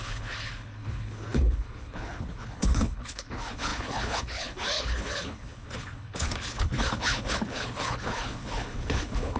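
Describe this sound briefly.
Microfiber towel rubbing and wiping over a vinyl boat seat in quick, irregular strokes, with a few short spritzes from a trigger spray bottle.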